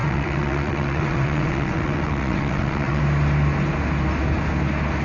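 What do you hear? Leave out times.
Truck engine droning steadily under road noise, heard from inside the cab while cruising at highway speed.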